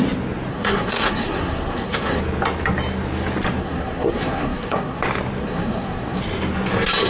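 Metal parts and hand tools clinking and clicking while a DeWalt DW788 scroll saw is taken apart by hand: irregular sharp clicks, about nine in all.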